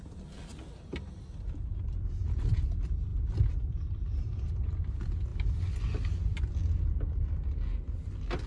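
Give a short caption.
Car driving, heard from inside the cabin: a low rumble of engine and road that swells and fades.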